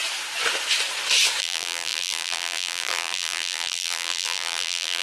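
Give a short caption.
Small hand pick scraping and chipping at a plaster dig block.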